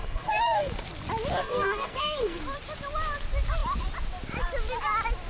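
Children's voices: a string of short wordless calls and babble, quieter than the adult speech around them.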